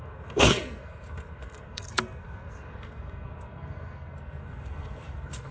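Steel seal picks working at the seal inside a Bobcat E32i track tensioner cylinder: one loud, sharp scrape-and-snap about half a second in, then a short metallic click, over a steady low rumble.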